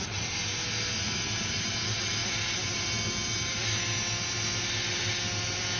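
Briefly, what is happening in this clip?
Racing kart engine heard from the onboard camera at speed around a track. Its pitch climbs through each straight and drops back sharply into the corners, several times over, over a steady rushing noise.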